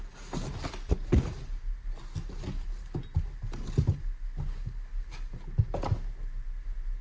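Propel 701 pedal drive being flipped over inside its cardboard shipping box: cardboard scraping and rustling, with a sharp knock about a second in and a few softer knocks later.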